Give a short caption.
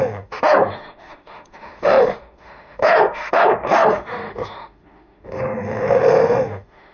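A dog barking over and over in irregular runs.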